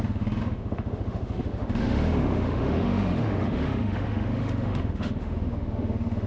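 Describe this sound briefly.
Honda 420 ATV's single-cylinder four-stroke engine running under throttle as it rides a trail, its pitch rising and falling with the throttle, over a steady rush of tyre noise through dry leaves.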